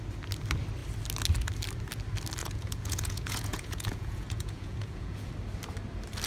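Plastic gummy-candy bags crinkling as they are handled and taken off a shelf, in short irregular crackles over a steady low hum, with the loudest crinkles near the end as a bag goes into a shopping basket.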